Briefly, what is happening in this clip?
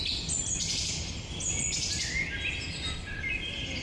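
Several birds calling and singing.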